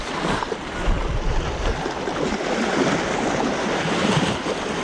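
Sea waves washing steadily against shoreline rocks, with low wind rumble on the microphone in the first two seconds.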